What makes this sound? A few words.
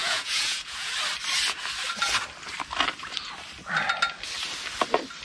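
handling noise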